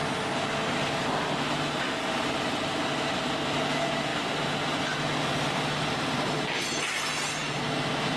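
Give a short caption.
Automatic abrasive belt flat grinding machine running: a loud, steady mechanical drone of motors and moving abrasive belts, with a constant low hum and a few steady whining tones.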